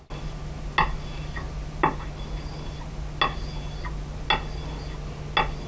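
A small metal part clicking against the sandpapered plate as it is worked by hand: five sharp clicks about a second apart, each with a brief ring.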